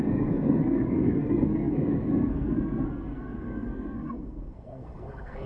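Electric motors of radio-controlled trucks driving on gravel: a thin whine that rises and falls with the throttle, over a dense low noise. It stops suddenly about four seconds in, leaving quieter outdoor sound with a voice near the end.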